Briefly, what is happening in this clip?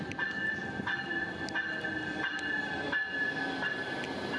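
Train rolling slowly past close by.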